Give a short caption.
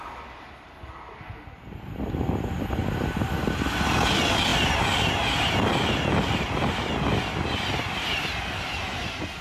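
Trains running through the station at speed.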